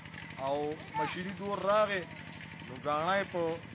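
An engine idling steadily with an even low pulse, running under a man's voice as he talks.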